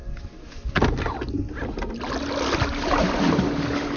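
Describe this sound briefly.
Bass boat being poled through shallow water with a push pole.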